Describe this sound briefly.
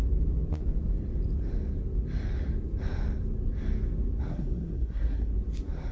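A horror film soundtrack: a steady low rumbling drone.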